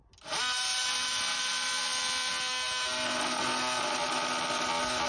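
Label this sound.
power tool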